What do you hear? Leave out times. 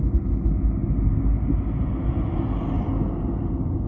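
Road traffic: a steady low noise of vehicles.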